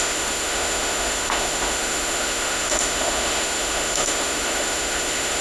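Computer mouse clicking about four times, a second or so apart, over a steady low hiss.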